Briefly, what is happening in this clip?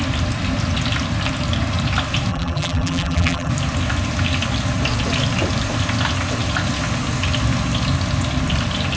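Breaded pork cutlets deep-frying in hot oil: a steady sizzle full of fine crackles.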